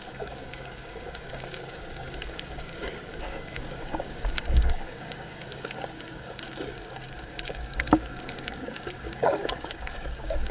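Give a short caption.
Underwater sound picked up through an action camera's housing during a spearfishing dive: a steady low hum under scattered clicks and knocks.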